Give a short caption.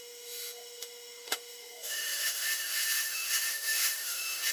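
Wood lathe turning a maple blank: a carbide turning tool scrapes and hisses as it peels shavings off the spinning wood in three spells of cutting with short breaks between, over the lathe motor's steady hum.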